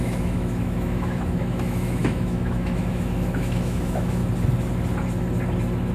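Aquarium filter equipment running with a steady low electrical hum, with a few faint ticks.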